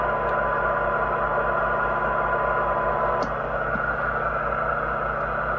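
Steady open-squelch receiver hiss from a Jesan PRO8000 FM CB radio's speaker with no signal coming in, while its auto-squelch preset is being adjusted. A thin steady tone under the hiss stops about halfway.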